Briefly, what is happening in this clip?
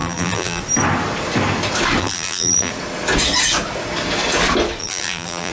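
Front brakes of a home-built reverse trike dragging and rubbing as the trike is rolled and braked, with irregular swells of scraping noise, a few knocks and short high squeaks. The brakes are a little sticky and rub.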